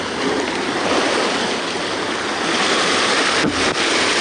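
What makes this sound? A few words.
waves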